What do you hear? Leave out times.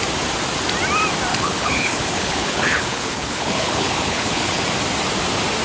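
Tomara Waterfall's many streams falling over a broad mossy rock face: a steady, even rush of water.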